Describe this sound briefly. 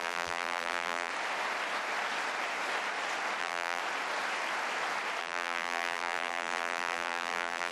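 A large hall audience applauding.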